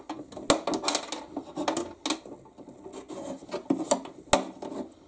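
Hands handling motor wires and crimped bullet connectors inside a plastic RC boat hull. The sound is a rubbing, scraping rustle with repeated small clicks and a few sharp knocks, the loudest about half a second in and near the end.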